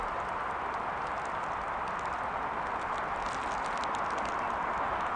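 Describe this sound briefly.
Steady rushing outdoor background noise.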